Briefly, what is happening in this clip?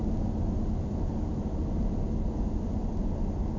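Car driving on a paved road: a steady low rumble of tyres and engine.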